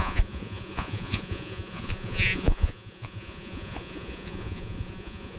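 Wind on the microphone and surf washing over the rocks, with short plastic clicks and knocks from a tackle box being handled; a sharp click about two seconds in is the loudest sound.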